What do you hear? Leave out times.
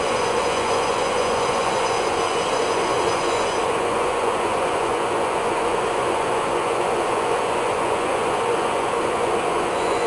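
Taiwan Railway electric commuter train rolling along the platform, with the noise of its wheels and running gear.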